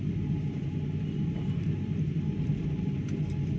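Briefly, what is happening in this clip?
Steady low rumble inside an airliner cabin while the plane taxis after landing, from the engines and the wheels rolling on the taxiway. A few faint clicks are heard over it.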